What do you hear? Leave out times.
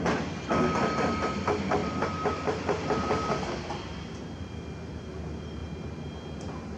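Caterpillar hydraulic excavator working under load.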